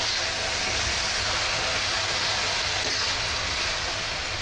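Cabbage sabzi sizzling in a kadhai as it is stirred with a spatula, with a couple of brief scrapes.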